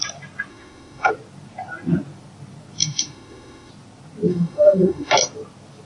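A few faint, isolated clicks of computer keyboard keys and a mouse button, spaced a second or more apart with quiet between.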